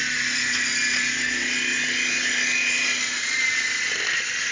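Small toy RC helicopter's electric motors and rotors running at high speed, a steady high-pitched whine.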